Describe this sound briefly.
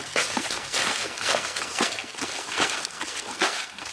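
Pond water being bailed out with a plastic bucket.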